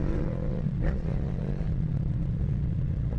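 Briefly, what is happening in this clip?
Motorcycle engine heard from the rider's seat, its pitch rising and falling several times as the throttle opens and closes, over a steady low rumble.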